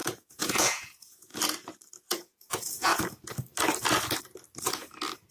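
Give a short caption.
Plastic keyboard trim bezel of a Dell Latitude E7440 being pried up and peeled off by hand, giving irregular clicks, crackles and snaps as its clips let go.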